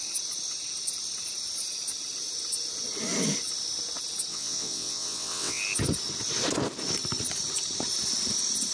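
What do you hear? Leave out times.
Steady high-pitched chorus of night insects in tropical forest, with scattered faint clicks.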